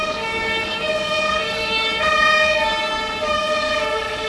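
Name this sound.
siren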